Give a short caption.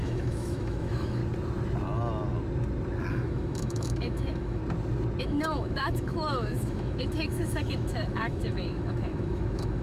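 Steady road and engine hum inside a moving car's cabin.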